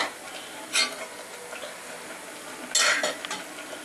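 Steel ladle clinking against a stainless steel pressure cooker pot: a loud clink at the start, a lighter one about a second in, and another loud one near the end.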